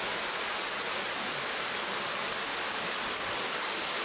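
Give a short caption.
Heavy typhoon rain hissing steadily.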